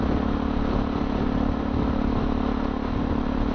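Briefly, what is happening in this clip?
Yamaha XT660R's single-cylinder four-stroke engine running at a steady cruising speed through a LeoVince exhaust, with no revving.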